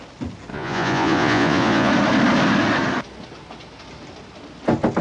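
Train running noise: a loud, rapid clickety-clack rattle of carriage wheels on the rails, heard through an open door between carriages. It swells up about a second in and cuts off suddenly after some two and a half seconds, as the door shuts again.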